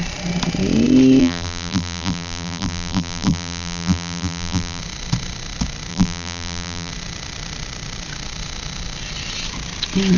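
A short hummed note from a woman's voice about half a second in. Then about a dozen light, separate clicks and taps as stickers are pressed and smoothed onto a paper planner page by hand.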